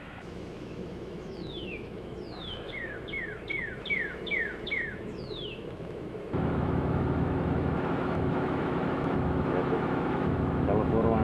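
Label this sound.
bird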